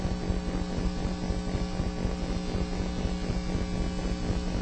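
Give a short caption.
Steady electrical hum with a faint hiss, unchanging throughout, on an otherwise idle courtroom audio feed.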